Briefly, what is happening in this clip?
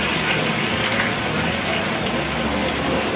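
Chicken stock pouring in a steady stream into a hot pan of cherry tomato sauce.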